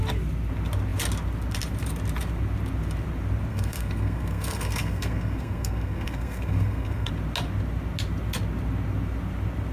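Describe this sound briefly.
Plastic screen bezel of an ASUS Vivobook F510U laptop being pried off by hand, its snap clips letting go in scattered sharp clicks and cracks.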